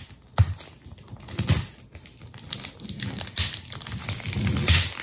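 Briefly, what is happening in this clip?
Clear plastic wrap crinkling as it is peeled off a new 6x6 speed cube.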